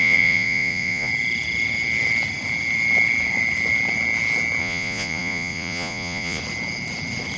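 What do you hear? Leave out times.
Night chorus of frogs and insects: a steady high-pitched drone that holds unbroken throughout.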